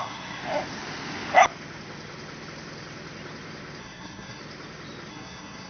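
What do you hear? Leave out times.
Dogs barking.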